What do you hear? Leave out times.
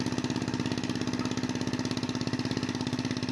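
Engine of a mud boat tiller running steadily at a constant speed.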